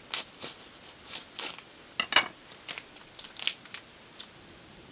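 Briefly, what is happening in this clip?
Handling sounds of camp cooking. First come metal clunks from a portable gas heater being set down. Scattered knife taps on a wooden cutting board follow.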